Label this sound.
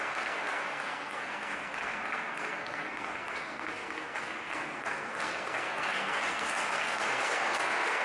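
applause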